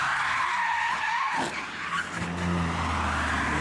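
Nissan 350Z Roadster's tyres skidding as the car slides out of control, ending in a sharp knock about one and a half seconds in as it hits the guardrail. Then another car's engine running steadily as it approaches, a Volkswagen Scirocco.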